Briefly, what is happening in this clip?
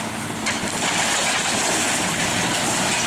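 Hydraulic excavator demolishing a wood-framed building: its diesel engine runs steadily under load while timber and roofing crunch and crack as the structure is pulled apart, over the steady hiss of a hose spraying water on the debris.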